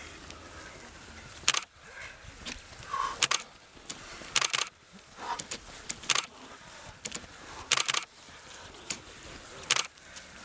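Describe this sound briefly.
Footsteps of trail runners passing close on a grassy track, an irregular series of short, sharp swishes and strikes as shoes hit the grass, some in quick pairs.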